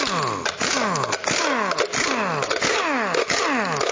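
Air impact wrench with a 22 mm socket spinning off the lug-nut cover caps on a van wheel. It runs with a rattling hammer, and its pitch falls over and over about twice a second.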